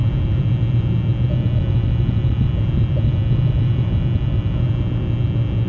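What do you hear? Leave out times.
Steady low rumble with no distinct events.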